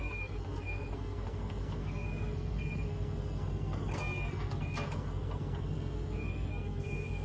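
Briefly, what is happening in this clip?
Volvo EC18D mini excavator's diesel engine running steadily, its note wavering in places as the arm and tracks are worked.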